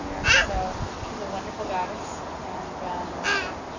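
A crow cawing twice, single short caws about three seconds apart, over faint background voices.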